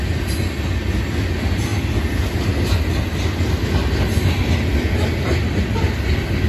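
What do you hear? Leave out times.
Freight train's loaded hopper and gondola cars rolling past: a steady rumble and clatter of steel wheels on rail.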